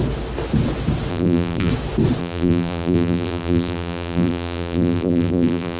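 Dry-erase marker writing letters on a whiteboard: a faint string of short scrapes and taps, about three a second.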